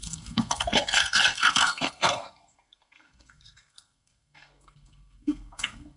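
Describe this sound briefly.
Hard tamarind candy shell of a Pelon Peloneta lollipop cracking and crunching as it is broken apart by hand: a few clicks.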